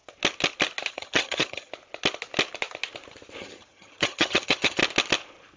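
Tippmann X7 paintball marker firing in rapid strings of sharp pops, about seven shots a second, in several bursts with short pauses between.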